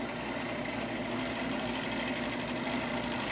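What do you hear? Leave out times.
Wood lathe turning a glued-up blank of mixed hardwoods.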